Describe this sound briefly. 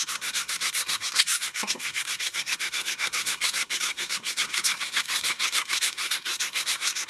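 Rapid back-and-forth rubbing strokes of abrasive worked by hand over a machete's wooden handle.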